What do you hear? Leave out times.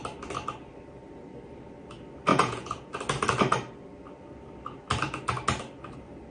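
Typing on a computer keyboard in short runs of keystrokes.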